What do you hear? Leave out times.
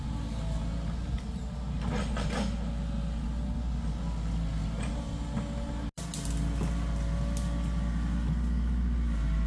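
Compact excavator's diesel engine running steadily as it digs into soil.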